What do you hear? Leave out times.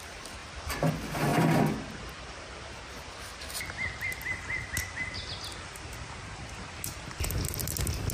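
Scattered clinks and knocks of kitchenware being handled.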